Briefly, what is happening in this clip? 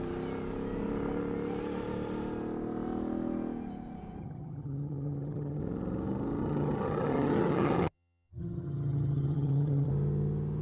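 Ram 1500 TRX pickup's supercharged V8 revving up and down in pitch as the truck is driven hard on dirt.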